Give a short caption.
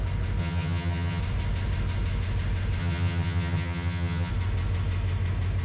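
Metrolink commuter train's diesel locomotive, pushing from the rear, running under load as the train pulls out and passes close by.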